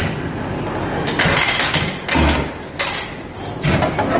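Ice cream vending machine dispensing: knocking from the mechanism and a deep thud about two seconds in as the boxed ice cream drops into the delivery bin, then clicks near the end as the bin's plastic flap is pushed open.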